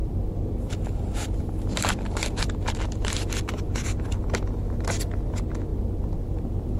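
Plastic courier mailer bag crinkling and crackling in many short bursts as it is handled, over a low steady hum.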